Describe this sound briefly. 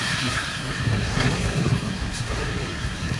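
Motorcycle riding along a dirt road: the engine running steadily under heavy low wind rumble on the microphone.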